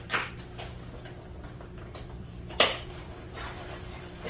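A few sharp clicks and light rustles as a Tacticon Elite plate carrier's nylon straps and buckles are handled and adjusted on the wearer. The loudest click comes nearly three seconds in, over a faint steady hum.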